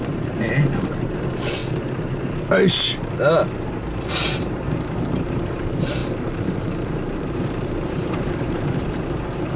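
Car driving slowly on a rough, muddy road, heard from inside the cabin: steady engine hum with tyre and road noise, and several short hissing bursts between about one and a half and six and a half seconds in. Brief bits of a voice come through early on.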